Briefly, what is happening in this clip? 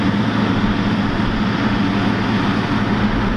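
CAT Challenger tractor's diesel engine running steadily as it pulls a scraper pan, a constant deep engine hum.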